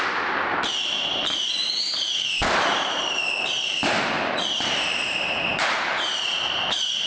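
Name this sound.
firework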